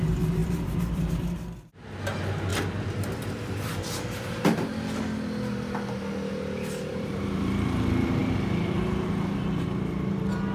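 A motor running with a steady hum, cut off briefly about one and a half seconds in and then running on, with a single sharp knock about four and a half seconds in.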